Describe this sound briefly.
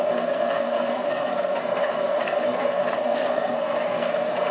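Milling machine spindle starting up.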